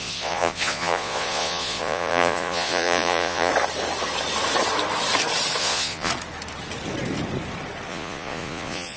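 BMX bike riding over block paving and concrete: steady rushing tyre noise with a few sharp knocks from the bike hitting the ledges, quieter for a couple of seconds past the middle.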